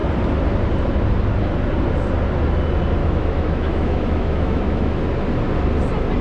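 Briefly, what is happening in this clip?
Busy city street traffic: a steady low rumble of engines and tyres.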